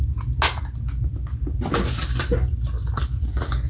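Gift packaging being handled: light rustling and small clicks, with one sharp click about half a second in, over a steady low hum.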